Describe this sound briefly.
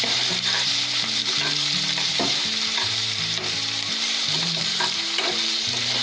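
Sliced onions sizzling in hot oil with cumin seeds in a metal kadai, stirred with a metal spoon that clicks and scrapes against the pan.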